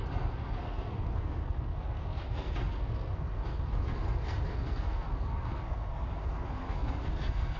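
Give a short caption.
Wind buffeting the microphone in a steady low rumble, with a few faint ticks above it.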